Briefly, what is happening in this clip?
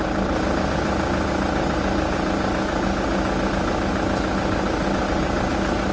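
1990 Yamaha SRX400's single-cylinder engine idling steadily, with a gruff exhaust note through its muffler.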